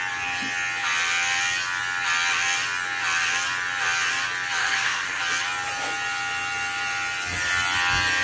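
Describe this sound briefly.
Cordless Wahl dog clipper running with a steady electric hum, its pitch wavering slightly as the blade cuts through the dense curly coat on a standard poodle's rear leg.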